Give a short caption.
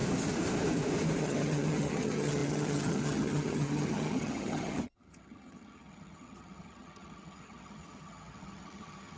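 Passenger carriages rolling past along a station platform.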